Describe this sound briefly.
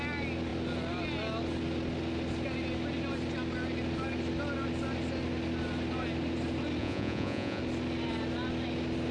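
Steady drone of a light plane's piston engine and propeller heard from inside the cabin, holding at an even pitch through the climb, with indistinct voices under it.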